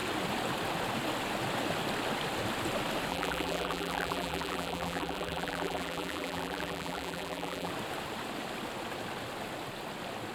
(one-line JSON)
{"title": "stolzembourg, camping place, our", "date": "2011-08-04 18:47:00", "description": "On a camping place at the river our.\nThe water flows over a low, long stone line that has been build by children here and functions like a small dam.\nStolzembourg, Camping Platz, Our\nAuf einem Campingplatz am Fluss Our. Das Wasser fließt über eine flache lange Steinmauer, die von Kindern hier gebaut wurde und wie ein kleiner Damm funktioniert.\nStolzembourg, terrain de camping, Our\nSur un terrain de camping près de la rivière Our.\nL’eau coule par-dessus une longue rangée de pierres que des enfants ont posées et qui fait comme un petit barrage.", "latitude": "49.98", "longitude": "6.17", "altitude": "235", "timezone": "Europe/Luxembourg"}